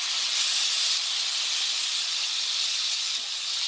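Bissell SteamShot handheld steam cleaner jetting steam with a loud, steady hiss, pushing out a lot of water along with the steam.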